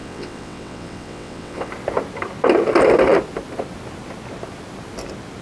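Plastic clicks and a short clatter of the projector's lamp module being handled and pushed back into its bay, the clatter loudest about two and a half seconds in.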